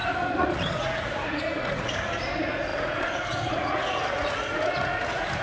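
Gym ambience at a basketball game: spectators' voices in a steady murmur, with a basketball being dribbled on the hardwood court and a few faint knocks.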